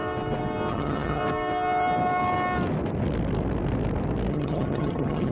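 Diesel locomotive air horn, on Canadian Pacific's EMD GP20C-ECO No. 2258, sounding one blast of about three seconds for a level crossing. Wind is rumbling on the microphone throughout.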